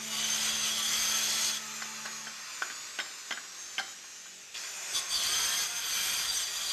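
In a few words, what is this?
angle grinder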